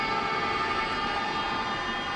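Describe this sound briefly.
Stadium background noise: a steady crowd hum with held, horn-like tones sounding throughout.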